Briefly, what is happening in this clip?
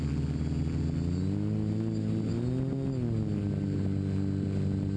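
The quadcopter's four T-Motor brushless motors and propellers whine loudly and steadily close to the onboard camera's microphone while it sits on the launch box.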